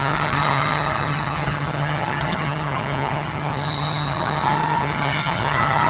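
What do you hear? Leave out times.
A volleyball rally in a large hall: sharp hits of the ball and short squeaks of court shoes over a steady din of voices from spectators and neighbouring courts.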